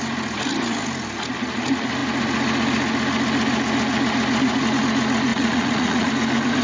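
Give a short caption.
Soviet V-2-34 V12 tank diesel running on a test stand through short open exhaust stacks, a loud, steady, deep multi-cylinder drone.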